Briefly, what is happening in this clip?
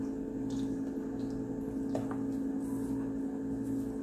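Fish steaks being pressed and turned by hand in wheat flour in a metal bowl, giving faint soft rustling over a steady low hum.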